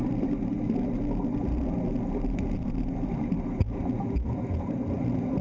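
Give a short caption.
Muffled, steady low rumble of swimming-pool water heard through a camera held underwater.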